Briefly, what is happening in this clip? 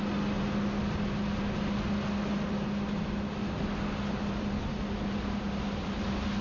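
Large diesel harvest machinery running steadily: a constant engine drone with a strong low hum under a wide mechanical rush.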